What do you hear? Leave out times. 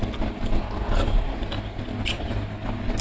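Close-miked eating sounds: chewing, with many small wet clicks and crackles as fingers pick at fish and rice on a plate. A steady low hum runs underneath.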